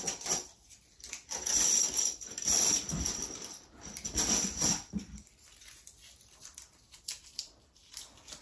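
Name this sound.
toys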